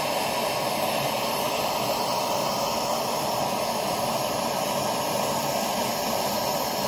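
Handheld gas blowtorch burning steadily, a constant rushing noise from its flame, played into a steel pot to melt the white metal off an engine cap.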